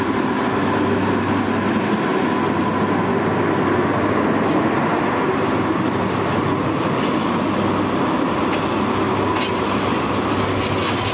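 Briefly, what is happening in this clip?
Bangladesh Railway intercity express passenger coaches rolling past close by. It is a steady rumble of wheels on rails, with scattered clicks as the wheels cross rail joints and a thin steady high tone.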